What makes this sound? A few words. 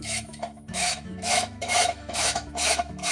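ratchet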